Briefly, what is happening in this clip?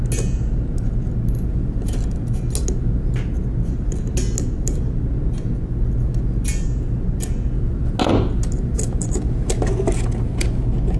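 Irregular small metallic clicks, taps and clinks of a Monroe model K mechanical calculator's keyboard parts being handled with pliers and fitted into the keyboard frame.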